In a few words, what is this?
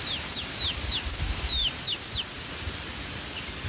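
bird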